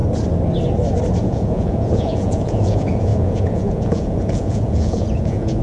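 Steady low rumble from the outdoor court, with scattered faint short knocks and brief squeaks from a pickup basketball game: ball bounces and sneakers on the court surface.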